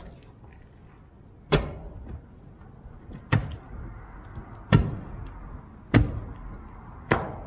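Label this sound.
impacts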